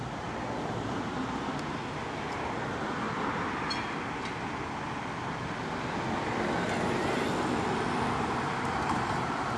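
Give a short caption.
Trams running through street traffic.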